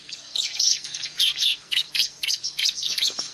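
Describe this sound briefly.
Bar-winged prinia (ciblek) calls.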